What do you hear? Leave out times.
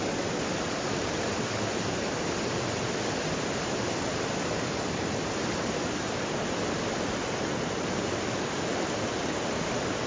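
Steady rushing noise of water, even and unbroken.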